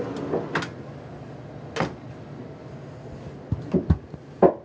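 A wooden under-berth drawer being pushed shut, giving a series of knocks and clicks, loudest about two seconds in and again near the end.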